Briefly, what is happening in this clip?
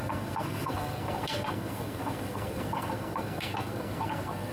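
Potter's wheel spinning with a steady low hum, with light, irregular clicks and ticks over it while a small clay cup is thrown.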